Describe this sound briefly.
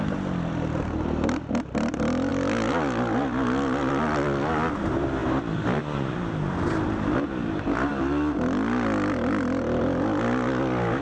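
A Yamaha YFZ450 quad's single-cylinder four-stroke engine, heard from on board at racing speed. The revs climb and fall over and over as the rider accelerates, shifts and backs off around the track.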